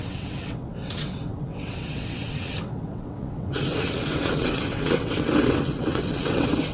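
A person slurping instant ramen noodles off chopsticks: quieter sucking and breathing at first, then one long loud slurp of about three seconds, starting about three and a half seconds in.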